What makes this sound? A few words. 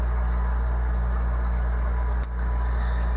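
hum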